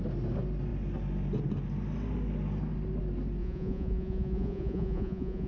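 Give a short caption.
Compact tractor engine running steadily while working.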